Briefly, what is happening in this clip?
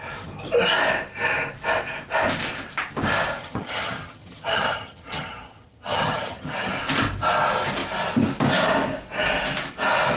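A man breathing hard and gasping, with quick, noisy, irregular breaths, winded from a heavy set of dumbbell rows.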